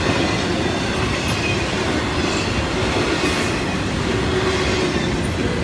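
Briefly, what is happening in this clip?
Intermodal freight train rolling past at close range: a steady rumble, with wheels clicking over the rail joints.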